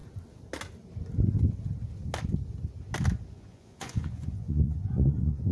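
A cheap box fan's thin metal housing being bent and stomped on: about five sharp clanks and snaps, spaced irregularly, over a low rumble.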